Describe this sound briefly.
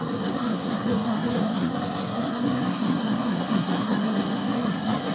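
Steady diesel drone of a forage harvester chopping maize with a John Deere tractor and silage trailer running alongside, slowly getting louder.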